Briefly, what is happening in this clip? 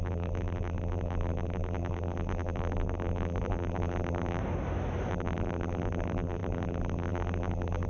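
A boat's engine running steadily, a low drone under a constant rushing hiss.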